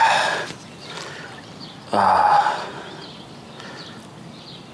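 Two short breathy exhales, like sighs, from a man, one at the very start and one about two seconds later.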